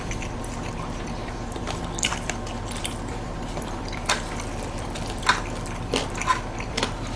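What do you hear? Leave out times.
Close-miked eating: chewing, biting and smacking of mouths, with scattered small clicks and taps.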